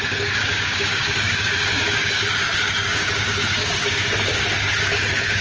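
A jet of water spraying and splashing steadily onto a fish pond's surface, with a steady low motor hum from the pump beneath it.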